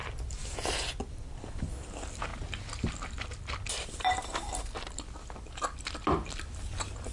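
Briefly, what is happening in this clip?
Close-miked eating of noodle soup: chewing.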